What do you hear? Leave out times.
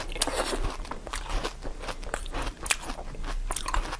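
Hard ice frozen with basil seeds being chewed and crunched between the teeth: a dense, continuous run of cracks and crackles.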